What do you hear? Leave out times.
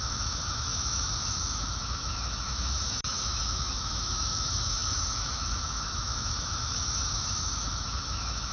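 Chorus of Brood X periodical cicadas, a steady drone in two pitches, high and lower, that swells and fades slowly, over a low rumble.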